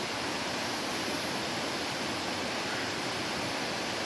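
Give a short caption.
Steady rushing of a fast mountain river tumbling over rocks, an even white-water roar with no breaks.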